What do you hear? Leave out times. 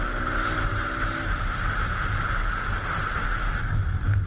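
Small single-cylinder four-stroke pit bike engine under way, its pitch climbing in several separate pulls as the bike accelerates and changes gear. Wind buffets the helmet-mounted microphone underneath.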